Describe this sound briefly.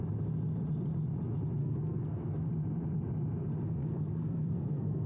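Steady, loud cabin noise of a jet airliner at cruise, heard from a window seat: the even rumble of engines and airflow, strongest in the low range.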